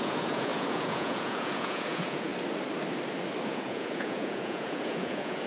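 Mountain stream water rushing over rocks and small cascades: a steady hiss of running water.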